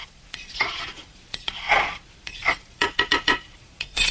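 Metal spoon stirring and scraping through cooked elbow macaroni in a metal pot, three scrapes about a second apart. These are followed by a quick run of sharp metal clinks and a louder, ringing clank near the end.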